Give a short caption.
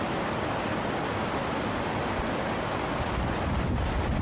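Heavy rain falling steadily, a dense even hiss, with occasional brief low thuds.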